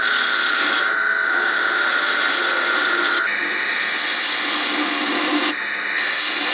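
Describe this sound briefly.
A turning tool cutting a spinning piece of wood on a wood lathe, shaping the outside of a goblet's cup: a hiss of shavings that starts and stops as the tool is pressed in and lifted off, over the lathe's steady whine.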